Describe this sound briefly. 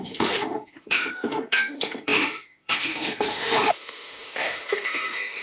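A metal spatula stirring chicken pieces with garlic and ginger paste in hot oil in a steel pot, with quick scraping strokes against the pan over the sizzle of the frying meat.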